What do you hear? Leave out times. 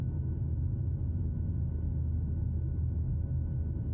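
Boeing 737 MAX 8's CFM LEAP-1B jet engines at climb power, heard inside the cabin over the wing just after takeoff: a loud, steady rumble with a steady whine.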